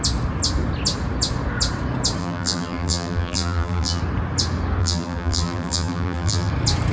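Chipmunk chipping: short, sharp, high-pitched chip calls repeated evenly about three times a second.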